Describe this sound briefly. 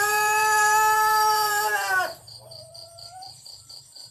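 Pelung rooster.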